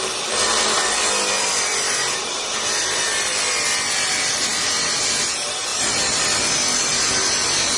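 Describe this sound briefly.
Maktec abrasive cut-off saw grinding through a round steel pipe: a loud, steady grinding of the abrasive disc in the metal.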